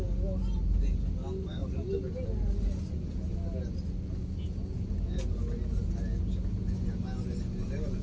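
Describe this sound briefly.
Steady low rumble of a Yutong Nova coach on the move, heard from inside the cabin.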